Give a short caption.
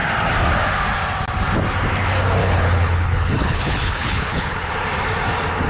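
Wind rushing over the microphone of a moving bicycle.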